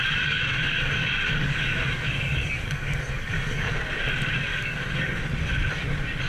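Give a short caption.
Skis of a ski bike sliding and scraping over groomed snow at speed, a steady rush mixed with wind on the microphone.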